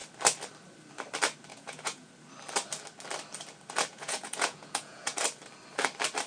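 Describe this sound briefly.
A LanLan 4x4 speed cube being turned quickly by hand: rapid, irregular plastic clicks of the turning layers, in quick runs with short pauses.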